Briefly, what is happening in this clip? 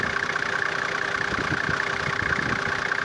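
Toyota 1HZ 4.2-litre inline-six diesel, fitted with an aftermarket turbocharger, idling steadily.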